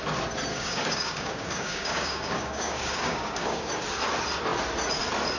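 Automatic shoelace tipping machine running, a steady dense mechanical clatter.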